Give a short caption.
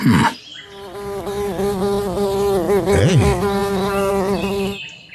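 An insect buzzing.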